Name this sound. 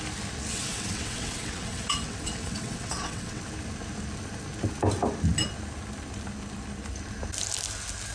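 frying eggs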